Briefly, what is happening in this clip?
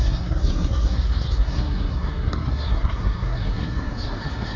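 Small birds chirping over and over in short high notes from the trees, over a steady low outdoor rumble.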